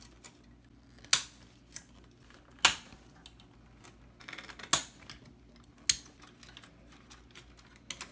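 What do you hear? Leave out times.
Screwdriver and loose screws clicking and tapping against the steel amplifier chassis and transformer frame as the transformer's mounting screws are loosened and turned out.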